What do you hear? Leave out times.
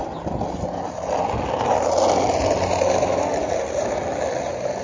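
A car passes along the road.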